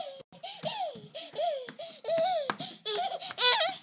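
Baby laughing in a run of short, high-pitched bursts, the loudest near the end.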